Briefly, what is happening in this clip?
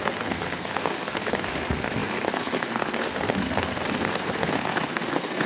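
Heavy rain falling steadily, an even, dense hiss of rain on surfaces.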